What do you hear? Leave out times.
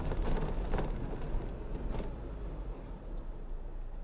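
Vehicle engine running while driving, its pitch rising and falling several times as it speeds up and eases off, over a constant low road rumble.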